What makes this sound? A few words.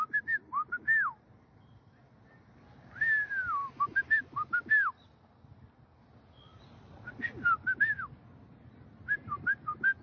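whistling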